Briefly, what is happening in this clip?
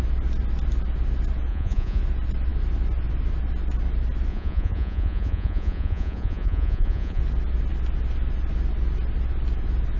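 Steady low hum and hiss of background noise, with scattered short clicks of computer keyboard keys being pressed to steer the viewport camera.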